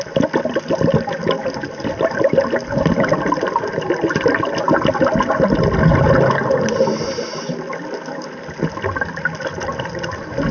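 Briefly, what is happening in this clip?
Underwater water noise.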